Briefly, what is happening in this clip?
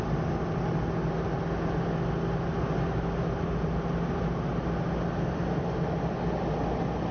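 Steady engine and tyre noise of a moving car, heard from inside the cabin.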